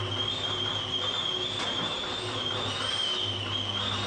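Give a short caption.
Stainless steel stovetop kettle whistling at the boil: one high, steady whistle that wavers slightly in pitch, over a hiss of steam.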